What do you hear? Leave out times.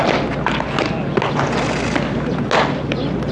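Baseballs popping into leather gloves as several players throw and catch, a dozen or so sharp smacks at irregular intervals.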